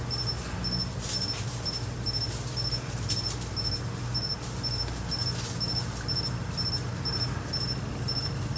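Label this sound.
cricket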